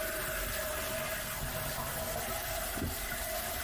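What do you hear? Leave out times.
Kitchen tap water running steadily into a container held under it in a stainless steel sink.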